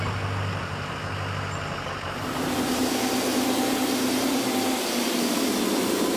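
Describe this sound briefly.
Pickup truck engine running with a steady low hum while towing the aircraft.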